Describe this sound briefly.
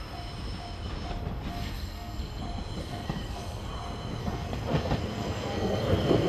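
JR DE15 diesel-hydraulic locomotive hauling a train of passenger coaches past at close range, with engine drone and high-pitched wheel squeal on the curve.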